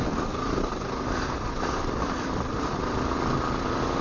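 Kawasaki KLR 650's single-cylinder engine, fitted with a Lexx slip-on exhaust, running steadily as the dual-sport bike is ridden along a dirt trail.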